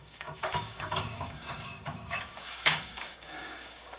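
Light metal clicks and clinks from a Miller Falls No. 120 breast drill being handled and worked at its chuck, with one sharp click about two and a half seconds in.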